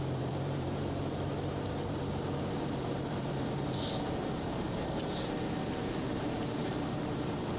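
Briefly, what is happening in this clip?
Cummins ISC inline-six diesel and Allison automatic transmission of a 2002 Blue Bird 40-foot transit bus running under way, heard from inside the passenger cabin: a steady engine drone whose pitch rises and drops as the bus moves, with a few brief rattles.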